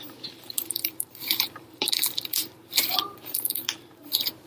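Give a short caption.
Hands kneading and squeezing a lump of mixed blue slime, giving irregular wet crackles and pops.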